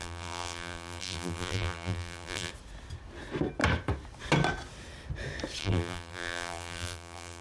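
Loud, irregular knocks and bangs on a wooden door, about nine in all over some five seconds, loudest in the middle. Soft, shaky panting in between.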